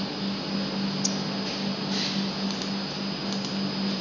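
A few faint, sharp computer-mouse clicks over a steady low electrical hum and hiss from the recording setup.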